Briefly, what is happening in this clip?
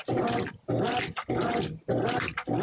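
Brastemp 15 kg top-load washing machine agitating a tub full of water and laundry.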